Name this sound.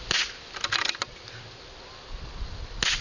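rifle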